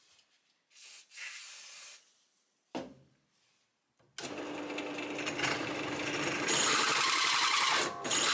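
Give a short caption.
Power tool working a piece of steel plate being made into an exhaust flange.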